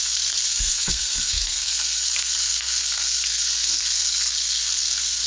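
Steady sizzling hiss at a gas stovetop as a pat of butter goes into a heating saucepan to melt. A few soft low knocks come about half a second in.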